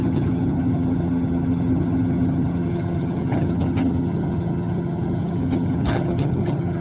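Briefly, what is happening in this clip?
Case backhoe loader's diesel engine running steadily, its pitch shifting now and then as the hydraulics take load.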